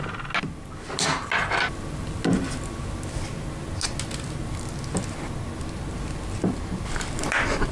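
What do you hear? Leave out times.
Hands handling battery cables, heat-shrink tubing and small metal ring lugs.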